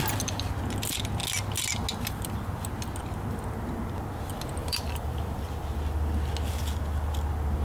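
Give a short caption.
A hammer pounding a dog-proof raccoon trap into the ground.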